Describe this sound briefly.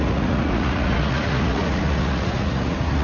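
Boeing 737 jet engines at takeoff thrust: a loud, steady roar as the airliner rolls down the runway and climbs away.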